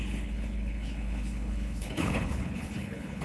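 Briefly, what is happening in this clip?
SEPTA Broad Street Line subway car at a station stop: a steady electrical hum and a short high beep.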